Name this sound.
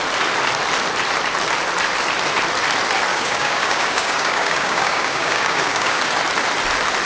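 applause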